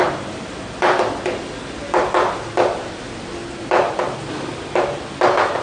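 Chalk writing on a chalkboard: about a dozen short, sharp taps and scrapes in irregular groups as the letters are stroked out.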